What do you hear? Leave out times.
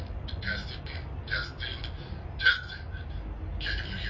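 Outdoor ambience: a steady low rumble with about eight short, harsh, high-pitched bird squawks scattered through it.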